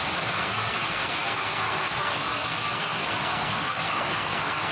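Model railway trains running round the layout: the steady whir and rattle of their small electric motors and metal wheels on the track.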